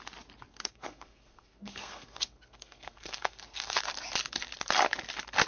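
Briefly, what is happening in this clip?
Foil wrappers of Bowman baseball card packs crinkling and tearing as the packs are opened by hand, in irregular bursts of rustling, with cards being handled between them.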